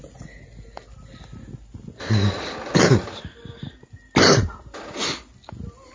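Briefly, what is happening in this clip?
A young person coughing and making a few brief non-word vocal sounds.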